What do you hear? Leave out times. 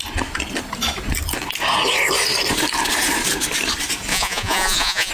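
Close-miked eating of sauced bone marrow: wet chewing, smacking and slurping, made up of many small crackly clicks.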